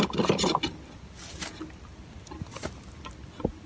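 Thin metal rod sliding through a hole in a square metal post: light metallic scraping and clicking, mostly in the first second, then a few faint ticks.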